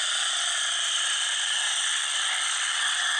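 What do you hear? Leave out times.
Steady, loud demolition-derby din: hard-run truck engines rattling, mixed with the noise of a large grandstand crowd.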